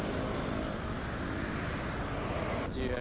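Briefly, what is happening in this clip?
Motorcycle running steadily while being ridden, with engine and road noise picked up by the rider's camera.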